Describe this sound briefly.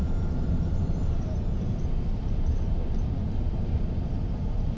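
Inside a moving New Flyer city bus: the steady low drone of the engine and drivetrain mixed with road noise, with a few faint rattles.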